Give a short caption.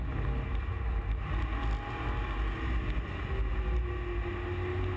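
Ford Escort Cosworth's swapped-in 5.7-litre LS1 V8 running hard on track, heard from inside the cabin. The engine note rises and falls with throttle and gear changes over a heavy low rumble, and it stays loud throughout.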